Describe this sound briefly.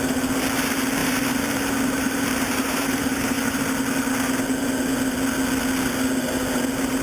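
NL-650 quadcopter's motors and propellers heard up close from a camera on its own frame: a steady, loud buzzing hum with a strong low tone over airy hiss, its pitch shifting slightly as the throttle changes.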